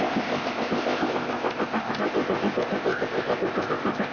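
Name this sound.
steam whistle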